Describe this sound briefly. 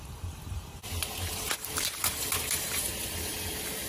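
A car creeping over inflated balloons on wet concrete: a steady low engine hum.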